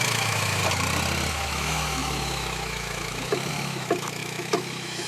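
Motorcycle engine pulling away at low speed up a rough, rocky dirt track, its sound fading as the bike gets farther off, over a steady hiss. A few sharp clicks come in the second half.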